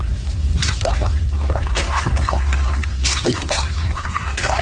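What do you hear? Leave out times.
A bass thrashing in shallow water at a muddy bank, making a string of short, irregular splashes over a steady low rumble.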